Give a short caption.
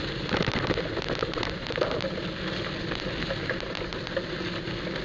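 Wind rushing over the microphone of a moving camera, with constant rattling and knocking from its mount as it travels over a bumpy road. The knocks come in clusters.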